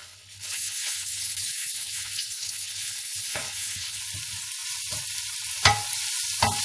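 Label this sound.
frying food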